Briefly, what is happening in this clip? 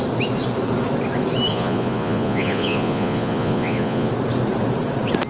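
Honey bees humming steadily at an open hive, a low, even drone of many wings.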